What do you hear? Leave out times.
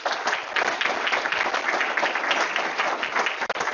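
An audience applauding.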